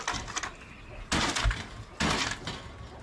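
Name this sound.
bang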